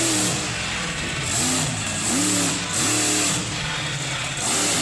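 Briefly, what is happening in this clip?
Monster truck engine revving hard again and again.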